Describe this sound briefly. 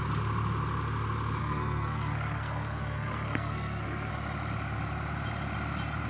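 Diesel engine of a VST Shakti Viraaj 9045 DI tractor running steadily under load as it pulls a rotavator.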